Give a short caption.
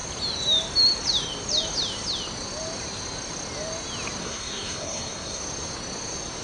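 Countryside ambience of insects and birds.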